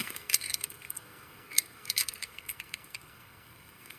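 Dog-proof raccoon trap and its steel chain clinking and jingling in the hand, a quick irregular run of small metallic clinks.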